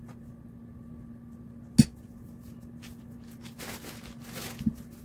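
A tablespoon spreading filling, with one sharp clink about two seconds in and light scraping and rustling over the last couple of seconds, over a steady low hum.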